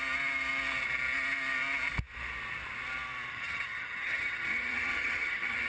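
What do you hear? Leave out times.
Kawasaki KX100 two-stroke motocross bike engine, heard from the rider's helmet, revving as it rides along.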